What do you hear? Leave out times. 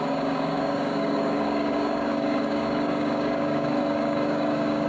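Bedini-style pulse motor driving a small AC generator, running as a steady hum of several tones that creeps slowly up in pitch as the generator gathers speed.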